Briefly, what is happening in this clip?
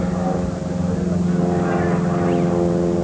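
Distant shouting and calling voices from a soccer field, heard in bursts, over a steady low drone that runs throughout.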